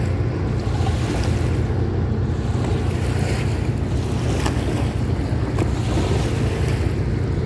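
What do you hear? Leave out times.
Wind blowing on the microphone at the water's edge: a steady low rumble with a faint hiss above it.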